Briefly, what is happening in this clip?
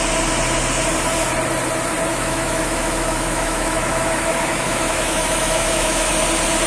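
Tandem automatic bus wash (FIRATLINE Compact 5FRC) running: a loud, steady machine hum with several steady whining tones over a hiss of air and water, with the buses' engines idling underneath.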